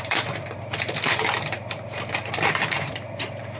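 Foil card-pack wrapper crinkling and rigid plastic card holders clicking as the cards are pulled out of the opened pack, with a sharp click about a third of the way in and smaller crackles near the end.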